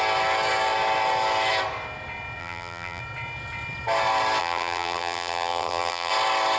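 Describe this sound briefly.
Union Pacific freight locomotive horn blowing the grade-crossing signal: long, long, short, long. Under it is the low rumble of the approaching diesel locomotives, which grows louder.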